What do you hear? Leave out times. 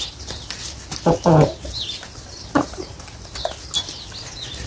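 Free-range chickens, hens and roosters, clucking now and then in short, scattered calls.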